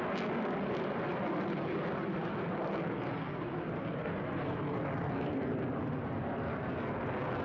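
Sukhoi Su-35S fighter jet's twin turbofan engines, heard from the ground as a loud, steady jet noise while the aircraft flies aerobatic manoeuvres.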